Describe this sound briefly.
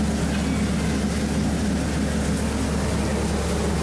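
Steady room noise of a busy buffet hall: a constant low hum with an even hiss over it and faint, indistinct background chatter.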